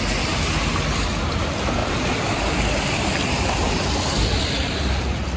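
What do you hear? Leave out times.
Street traffic with a vehicle passing.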